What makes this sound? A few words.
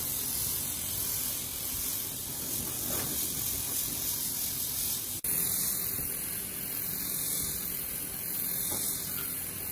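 hiss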